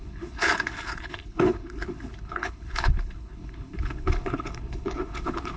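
Irregular crinkling and rustling handling noises, broken by a few sharp knocks, the loudest about a second in.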